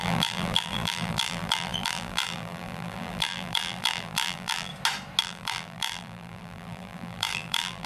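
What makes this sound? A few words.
hammer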